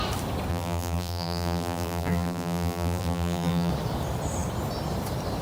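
A Zwartbles lamb giving one short, high, wavering bleat at the start, then a single brief knock about two seconds in.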